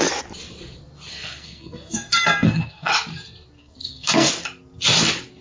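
A short crunch of food at the start, a few metallic clinks with a brief ring about halfway through, then a chef's knife chopping a green onion on an end-grain wooden cutting board: three sharp strokes less than a second apart.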